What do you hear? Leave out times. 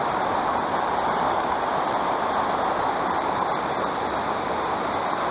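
Shallow river flowing over gravel and small riffles: a steady, continuous rush of running water close to the microphone.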